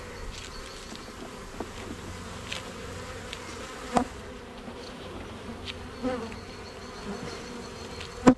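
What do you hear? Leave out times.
Honeybees buzzing steadily over an open wooden hive.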